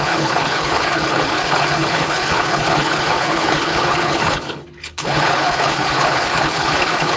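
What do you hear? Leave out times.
Starter motor cranking a Ford 8N tractor's four-cylinder engine in three long runs.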